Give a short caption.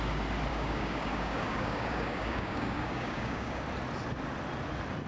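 City street traffic noise.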